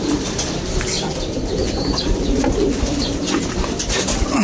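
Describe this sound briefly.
Racing pigeons cooing, low throaty coos overlapping one another, with a few light clicks.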